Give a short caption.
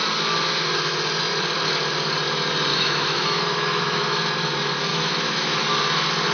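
A machine's motor running steadily with a low hum and a hiss over it.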